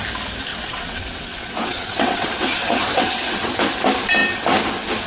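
Sliced onion sizzling in hot oil in a metal pot, being sautéed. From about two seconds in, a steel spoon stirs it, scraping and clinking against the pot several times, with one louder ringing clink near the end.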